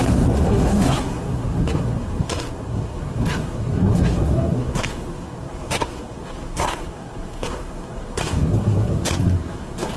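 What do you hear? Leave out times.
Footsteps of boots walking on gravel.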